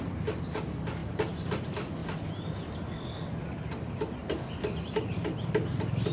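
Small plastic toy hammer tapping a plastic nail into the lid of a Blast Box balloon-popping game in quick light taps, spaced out at first and coming faster, about three or four a second, in the second half.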